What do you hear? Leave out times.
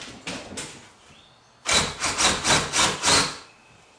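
DeWalt cordless drill boring pocket holes into pine 2x4 boards.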